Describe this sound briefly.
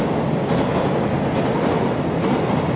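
Freight trains on elevated track: the steady rumble and clickety-clack of wagons rolling past.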